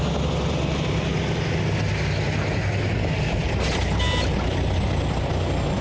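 Old Chevrolet pickup's engine running steadily through its upright exhaust stacks, a steady low rumble.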